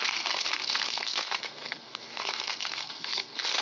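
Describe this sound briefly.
Foil wrapper of a Fleer Platinum basketball card pack crinkling and tearing as it is opened by hand, in irregular bursts of crackle.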